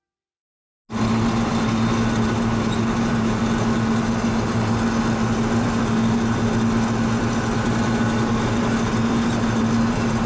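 Vehicle engine running at a steady speed, a constant hum with road or wind noise, starting abruptly about a second in.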